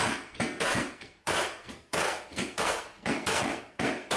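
Rubber-headed mallet striking a pneumatic hardwood floor nailer, each blow firing a fastener through the tongue of 3/4-inch hardwood boards into the plywood subfloor. About ten sharp strikes, roughly two a second, unevenly spaced, each dying away quickly.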